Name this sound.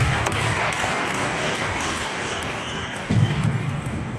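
table tennis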